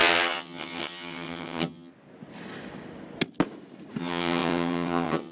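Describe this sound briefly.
A 6-inch Holy Grail canister shell from Pyro Demon breaking in the air: a string of sharp reports at irregular intervals, some in quick pairs, with stretches of hiss between them.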